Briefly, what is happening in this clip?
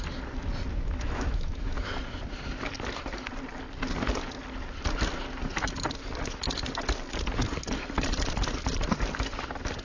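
Mountain bike descending a rough trail: tyres rolling over dirt and rock, with a constant rapid clatter of knocks and rattles from the bike over the bumps and a low rumble beneath.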